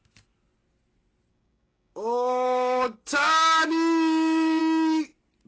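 A man's loud, drawn-out excited yell in two parts, starting about two seconds in: a short cry, then a longer held note of about two seconds. Before it there is only a faint click of cards being handled.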